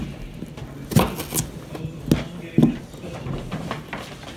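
Kitchen knife slicing small red potatoes into rounds on a plastic cutting board. There are about five sharp, unevenly spaced knocks as the blade goes through each slice and strikes the board.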